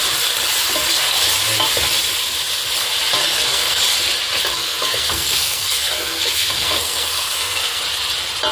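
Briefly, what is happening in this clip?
Raw chicken pieces sizzling in hot oil in a metal pot with garlic, onion and ginger, with a wooden spoon scraping and knocking against the pot as they are stirred.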